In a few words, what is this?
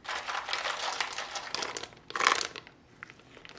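blueberries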